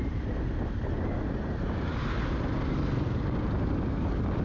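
Yamaha FZ-X motorcycle's 149 cc single-cylinder engine running steadily at a cruise, with wind rushing over the microphone.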